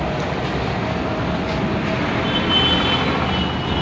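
Water running down a sandstone fountain and splashing into its basin, a steady rushing. A faint high, thin tone joins in about two and a half seconds in.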